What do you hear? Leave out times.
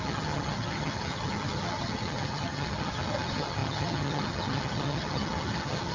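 Busy roadside traffic noise: minibuses and cars driving past, with people's voices in the background.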